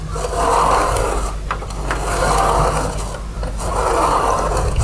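Spirograph drawing: a fineliner pen tip scraping across paper as the clear plastic gear wheel is pushed round inside the toothed ring. It comes in three faint strokes about a second long each, with a couple of light plastic clicks between them.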